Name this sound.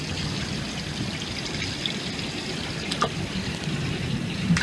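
trickling water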